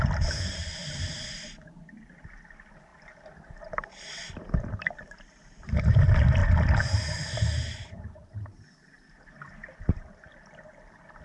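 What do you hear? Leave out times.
Scuba diver breathing through a regulator underwater: short hissing inhalations alternate with three long bursts of exhaled bubbles.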